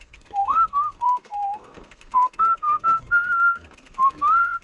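A man whistling a tune: a string of short and held notes, a few of them sliding up into the next note.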